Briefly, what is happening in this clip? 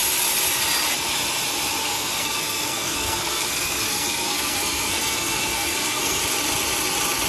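Large vertical band saw cutting lengthwise through a teak log on a sawmill carriage.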